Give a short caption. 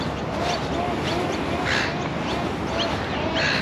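Birds calling over a steady outdoor hiss.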